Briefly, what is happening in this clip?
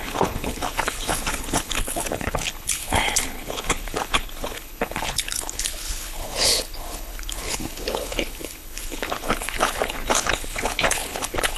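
Close-up eating sounds: bites and wet chewing of a stuffed bun dipped in chili oil, with some crunchy bites.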